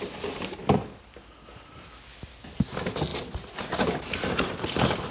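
Household objects being handled: a few sharp knocks, the loudest about half a second in, then a denser stretch of clattering and rustling in the second half.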